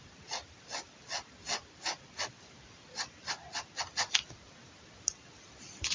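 Fineliner pen hatching on kraft paper: short pen strokes about two and a half a second, quickening around three and a half seconds in. A few scattered strokes follow, then the sound cuts out abruptly near the end.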